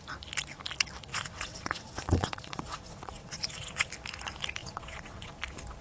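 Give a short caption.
Crunchy food being bitten and chewed.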